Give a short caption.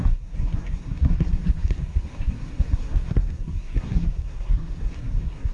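Mountain bike riding fast over rough dirt trail: a dense low rumble of tyres and wind on the microphone, with many small knocks and rattles from the bike over bumps.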